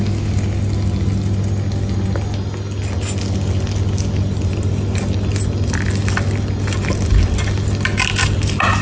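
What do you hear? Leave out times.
Hot, freshly baked lasagna sizzling in its glass baking dish over a steady low hum.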